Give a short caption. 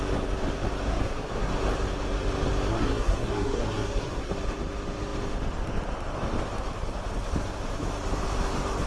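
BMW F800 parallel-twin motorcycle engine running while riding, under steady wind and road noise on the microphone.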